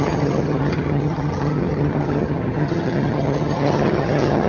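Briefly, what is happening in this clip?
Jet engine noise from US Navy Blue Angels F/A-18 Super Hornets flying a display, a loud, steady deep rumble that holds at the same level throughout.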